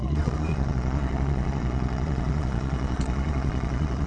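Royal Enfield Continental GT 650's parallel-twin engine running steadily as the motorcycle is ridden along.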